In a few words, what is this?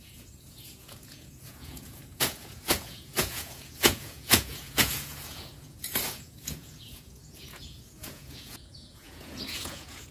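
tapping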